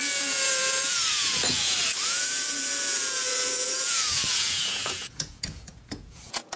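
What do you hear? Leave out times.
Angle grinder cutting off bolts.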